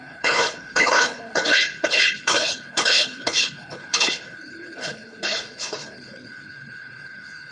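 Metal spoon scraping and knocking against a steel pan as cooked pizza sauce is scraped out of it, about a dozen quick strokes that stop about five and a half seconds in.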